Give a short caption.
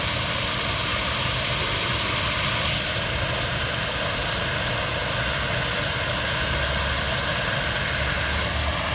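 Garden hose spray nozzle spraying water onto potting soil and plant leaves: a steady hiss.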